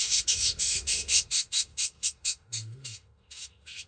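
Young budgies at the nest-box hole giving fast rasping calls, about six a second, that thin out and fade near the end as they feed on spinach. A short low hum from a person's voice comes about three seconds in.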